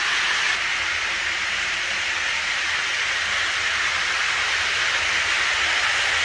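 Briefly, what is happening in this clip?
Model trains running on the layout's track: a steady rushing whir of wheels on rails and small motors.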